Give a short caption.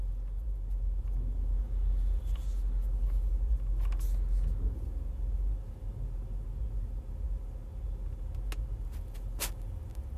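Steady low rumble inside a car, the cabin noise of its running engine.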